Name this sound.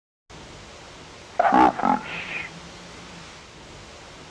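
typewriter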